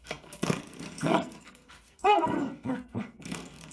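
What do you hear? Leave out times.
Corgi puppy barking and whining in a string of short, excited calls, some sliding down in pitch.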